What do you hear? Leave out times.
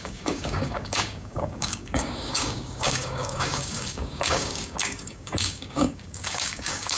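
Close-miked eating sounds: wet squishing of a hand kneading rice and gravy into a ball, and mouthfuls of rice being chewed, full of short irregular wet clicks.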